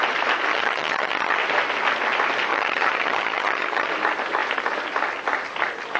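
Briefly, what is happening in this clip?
Audience applauding.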